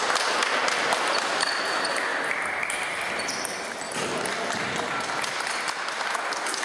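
Table tennis balls clicking off bats and tables from several tables across a busy sports hall, many scattered clicks over a steady background murmur.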